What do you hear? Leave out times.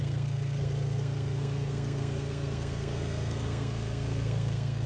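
Wheel Horse 520-SC garden tractor's engine running steadily as the tractor drives, heard from inside its enclosed cab, with small rises and falls in engine speed.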